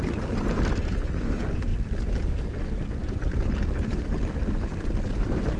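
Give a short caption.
Mountain bike riding fast down a rocky dirt trail: wind buffeting the microphone over a steady rumble of tyres on loose dirt and stones, with frequent rattles and knocks from the bike over bumps.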